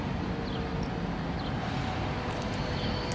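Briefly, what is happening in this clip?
Steady outdoor background: low rumble of wind on the microphone and distant road traffic, with a faint steady hum under it and a few short, faint high chirps from small birds.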